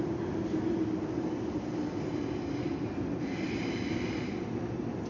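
MTR Island Line subway train running past the platform screen doors as it comes into the station, a steady rumble with a low hum that sinks slightly as it slows. About three and a half seconds in, a brief high squeal of the wheels or brakes rises over the rumble for about a second.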